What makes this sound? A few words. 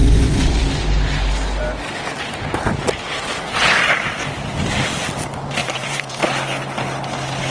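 skiing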